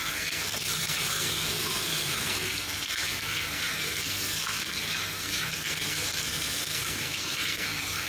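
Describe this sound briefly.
Tap water running steadily into a bathroom sink, with small splashes as a face is washed and rinsed.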